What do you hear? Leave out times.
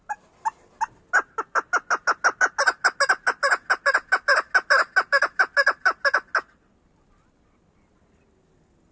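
Female chukar partridge calling: a few single sharp notes.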